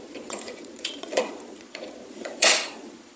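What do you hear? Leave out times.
Scattered soft clicks and metallic clinks with handling noise.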